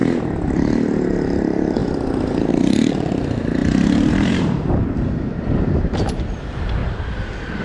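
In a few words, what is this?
wind noise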